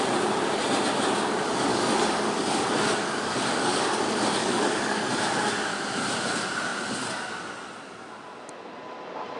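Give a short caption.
Keihin-Tohoku Line E233 series electric trains passing on the tracks below: wheels clacking over rail joints and points with a steady whine.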